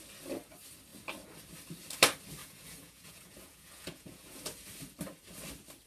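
Polystyrene and cardboard TV packaging being handled and lifted out of a box: scattered rustles, creaks and light knocks, with one sharp knock about two seconds in.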